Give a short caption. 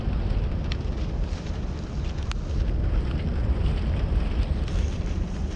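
Rain and wind on the camera microphone: a loud, steady rushing rumble with scattered light ticks.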